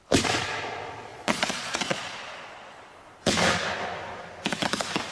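Piromax PXB3806 'Lutra' low-noise 30 mm firework cake firing two shots about three seconds apart. Each shot is a sudden dull thump with a hiss that fades, followed about a second later by a quick run of small sharp pops as the shell breaks, with no loud report.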